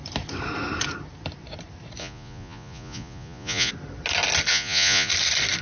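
Small sewing buttons clicking and rattling against each other and a clear plastic box as fingers stir through them, a few faint clicks at first and a busy clatter from about four seconds in.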